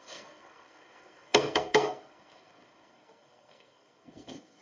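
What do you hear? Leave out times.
Metallic clanks and knocks of a tin can against a cooking pot as canned diced tomatoes are emptied in.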